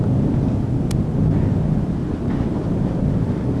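Steady low rumbling noise on the microphone, with one faint click about a second in.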